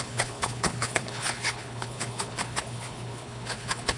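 Felting needle stabbing repeatedly through wool roving into a styrofoam block, punching a wool spot onto the body: a quick run of short crisp clicks, about four or five a second, over a steady low hum.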